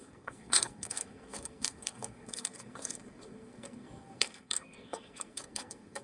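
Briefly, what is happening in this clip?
Loose metal screws and bolts clinking against each other and the tabletop as they are raked through and picked up by hand from a pile. The clicks come irregularly, with a few sharper clinks standing out.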